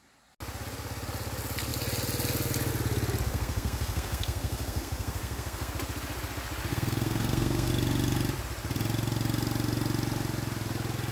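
Small motorcycle engine running. It starts suddenly about half a second in, grows louder about six and a half seconds in as the bike pulls away, and dips briefly about eight and a half seconds in.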